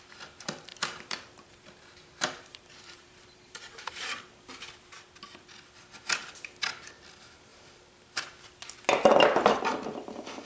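Scattered light clicks and short scrapes of a knife working at a lump of glue on a basswood canoe hull. About eight and a half seconds in comes a louder, longer scraping rustle of the wooden hull being handled and set down on the workbench.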